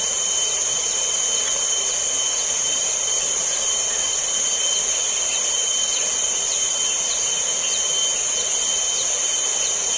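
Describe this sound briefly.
Steady high-pitched chorus of insects droning without a break.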